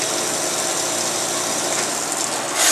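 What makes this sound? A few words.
CNC lathe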